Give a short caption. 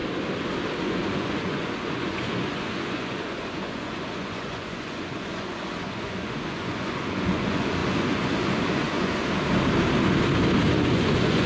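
Sea surf washing against a rocky shore.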